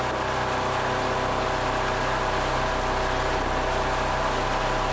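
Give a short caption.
Zodiac inflatable's outboard motor running at a steady cruising speed.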